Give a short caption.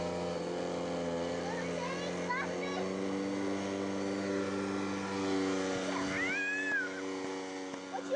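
A canister vacuum cleaner running with a steady, even hum.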